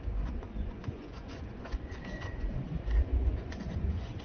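Small cardboard box and white paper packaging being pulled apart and handled by hand, with scattered light rustles and clicks.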